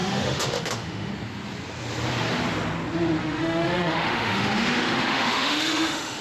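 Sports cars and supercars driving past one after another, their engines revving up and down as each one comes by, with the sound swelling twice as cars pass close.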